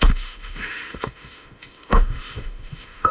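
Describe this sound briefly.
Blade chopping on a wooden board: four heavy, irregularly spaced strokes, each with a deep thud, and a lighter one between them.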